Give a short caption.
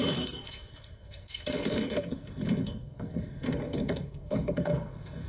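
Footprint grips tightening a brass compression nut on copper pipe: a run of irregular metal clicks and scrapes as the steel jaws bite and shift on the nut.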